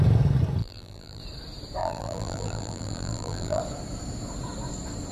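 A motorcycle engine runs for about a second as the bike pulls away, then cuts off. After that a steady trilling of crickets at two high pitches carries on, with a couple of faint soft sounds.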